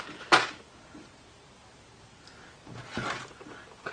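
Handling noises from false-lash application tools close to the microphone: two quick, sharp clacks about half a second apart, the second the louder, then a softer rustle about three seconds in.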